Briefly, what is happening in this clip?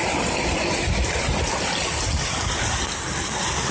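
Heavy storm rain pouring down, a steady rush of falling and splashing water with an uneven low rumble underneath.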